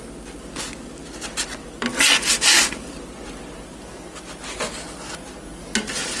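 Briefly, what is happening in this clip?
A spatula scraping across the non-stick cooking plate of a Blackstone 17-inch electric griddle as it slides under slices of French toast to lift them off. It comes in several short scrapes.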